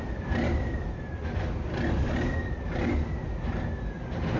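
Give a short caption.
A boat's engine being throttled up and back again and again, its whine jumping up in pitch and sinking back about a dozen times, each rise starting with a knock.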